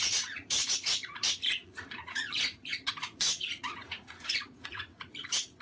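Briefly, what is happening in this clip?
Budgerigars chattering in their breeding-season warble, a dense run of rapid chirps, clicks and squawks.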